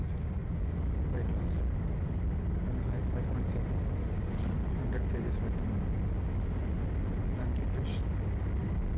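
Loud, steady low rumble of road and engine noise inside a moving car's cabin, with a man's voice talking under it.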